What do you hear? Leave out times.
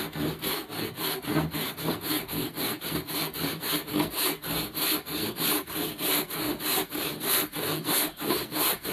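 Handsaw cutting through a block of wood.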